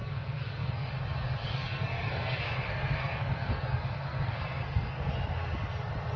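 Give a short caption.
ATR 72-600's twin Pratt & Whitney PW127M turboprops running on the runway.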